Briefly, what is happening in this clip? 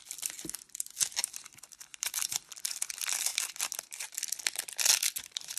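Foil trading-card pack wrapper being crinkled and torn open by hand.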